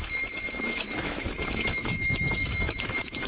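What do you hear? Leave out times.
A horse walking on a dirt trail, its hooves clopping steadily under a low, uneven rumble of noise on the microphone. A faint, steady high whine sits beneath throughout.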